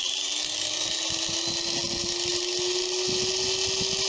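Harbor Freight angle grinder's electric motor running after being switched on, its whine rising slowly in pitch as it comes up to speed, with irregular low thuds underneath.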